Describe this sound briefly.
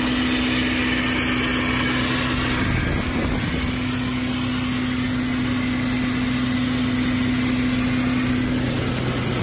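Z-fold hand towel production line running.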